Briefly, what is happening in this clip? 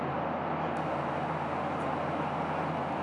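Steady cabin noise of a jet airliner climbing out: engine and rushing-air noise as an even, unbroken rush with a low hum beneath it.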